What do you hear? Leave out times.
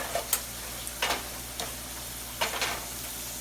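Wooden spatula stirring mixed vegetables frying in oil in a stainless steel sauté pan.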